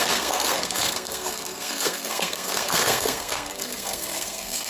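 Plastic snack packaging crinkling and rustling as a hand rummages in a bag and draws out an individually wrapped cake.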